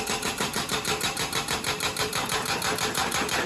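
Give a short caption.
Hydraulic breaker on a tracked excavator rapidly hammering its chisel into a reinforced concrete road slab, over the excavator's running engine. The hammering stops briefly several times and starts again.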